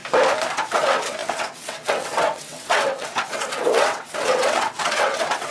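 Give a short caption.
A swipe cloth rubbed back and forth over a piece of sheet metal.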